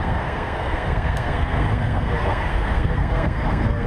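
Wind buffeting the microphone of a camera riding on a moving bicycle: a loud, steady rushing noise, heaviest in the low end.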